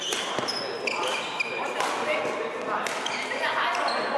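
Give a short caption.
Badminton rally: rackets striking the shuttlecock in sharp, irregular cracks, with sneakers squeaking on the court mat in short high squeals, echoing in a large hall. Voices chatter underneath.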